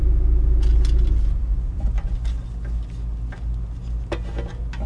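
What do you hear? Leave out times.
Light metal clinks and taps from a screwdriver and wire terminals being handled while copper wires are fastened into a 50-amp welder receptacle.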